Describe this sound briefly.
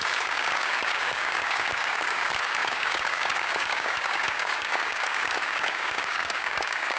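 Theatre audience applauding for a dancer's bow.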